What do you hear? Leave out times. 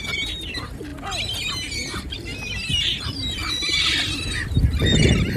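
A crowd of waterbirds calling over one another at a feeding spot, many short overlapping honks and squawks.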